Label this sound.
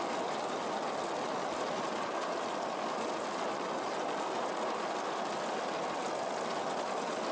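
marbles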